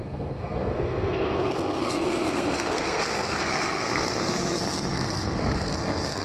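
F-35 fighter jet flying past, its engine noise swelling about half a second in and staying loud.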